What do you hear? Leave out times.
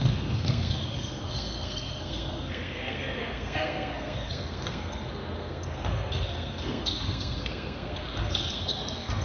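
Basketball dribbling and bouncing on a hardwood gym floor amid players' voices, echoing in a large gym.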